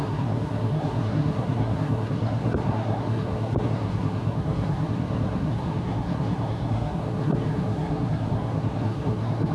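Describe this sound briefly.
A steady low engine hum, like an idling vehicle, with short sharp clicks now and then during the first two-thirds.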